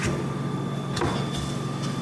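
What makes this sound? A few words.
spoon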